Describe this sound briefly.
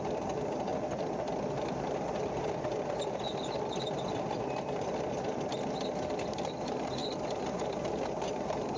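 Miniature steam locomotive running along the track: a rapid, steady mechanical rhythm of exhaust chuffs and wheels on the rails.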